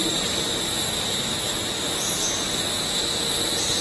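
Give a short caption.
A chorus of Bornean rainforest insects: a high-pitched, steady trilling with a regular pulse.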